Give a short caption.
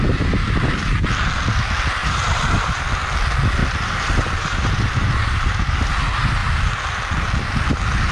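Steady rushing noise of a fast downhill run: wind buffeting the microphone over continuous road noise.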